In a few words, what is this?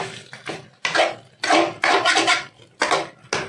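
spatula stirring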